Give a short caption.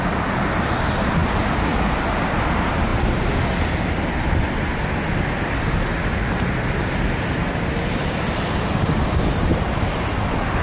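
Steady city road traffic, a continuous rumble of passing vehicles, with a few brief knocks along the way.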